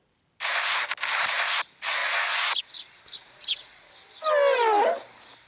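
Wiping and rubbing on soapy window glass: two bursts of scrubbing, then a few faint squeaks and a longer squeak that falls in pitch about four and a half seconds in.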